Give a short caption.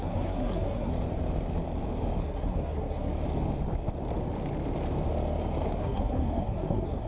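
Single-cylinder four-stroke ATV engine running as the quad is ridden over a rough trail. The engine pitch rises and falls with the throttle.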